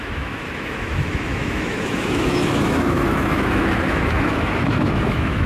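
A passenger car driving past close by, its engine and tyre noise swelling and then fading as it moves away. A few low knocks about four and a half seconds in, as its wheels bump over the level-crossing rails.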